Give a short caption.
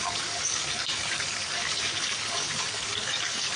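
Tomato-based chicken stew simmering in a pan.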